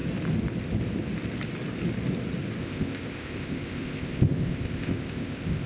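Long rolling rumble of thunder with rain falling, swelling slightly near the end.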